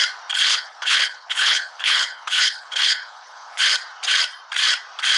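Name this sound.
wire brush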